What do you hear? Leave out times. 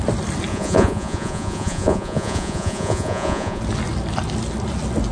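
Hands kneading and squishing raw ground-beef meatloaf mixture in a bowl: soft wet squelching.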